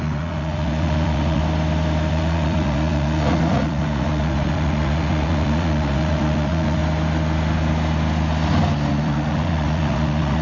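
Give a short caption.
McConnel Robocut tracked flail mower working under load, its engine and spinning flail head making a steady drone with a constant whine as it cuts rough grass.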